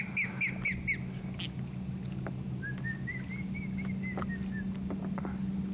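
Osprey alarm calling at a nest: a fast run of loud, sharp whistled notes, about four a second, that stops about a second in, then a softer string of chirps that rises and falls in pitch. It is the bird warning intruders off the nest.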